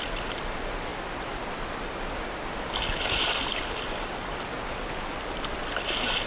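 Hooked black drum thrashing at the surface beside a kayak, splashing in two bursts, about three and about six seconds in, over a steady hiss of wind and water.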